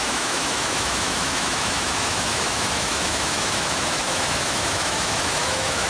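Fountain water spraying from a whale sculpture and cascading over the rim of a round basin into a pool: a steady, even rushing splash.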